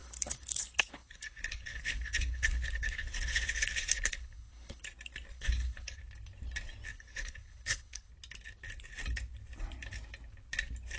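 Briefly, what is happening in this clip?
Lock pick and tension wrench working the pins of a brass Yale pin-tumbler cylinder held in a vise: scattered small metallic clicks and ticks as the pins are probed and set.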